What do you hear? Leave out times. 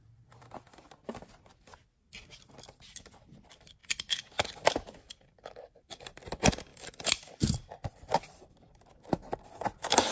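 Cardboard and clear plastic retail packaging being pulled and torn open by hand, crinkling and tearing.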